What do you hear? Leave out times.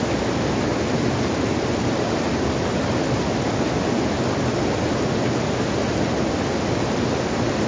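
Stream water rushing over small cascades between boulders: a steady, even rush that does not change.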